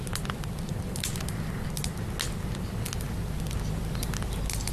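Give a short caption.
Campfire of burning logs crackling.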